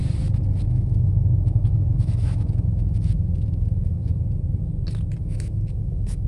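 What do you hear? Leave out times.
Kitten crunching dry cat kibble, small irregular clicks, over a steady low rumble of background traffic.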